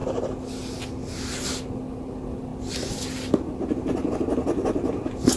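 Scratch-off lottery ticket being scratched: several short bursts of scraping at its coating with pauses between, and two light taps, the louder one near the end.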